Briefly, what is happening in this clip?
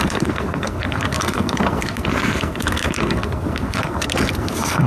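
Coated nylon of a packraft spray deck rustling and crinkling as it is handled, with many irregular light clicks and ticks as a flexible plastic rod is worked into the cockpit sleeve.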